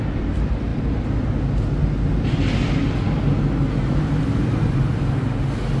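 Steady low mechanical hum over a constant background drone in an enclosed underground car park, with a brief hiss swelling about two and a half seconds in.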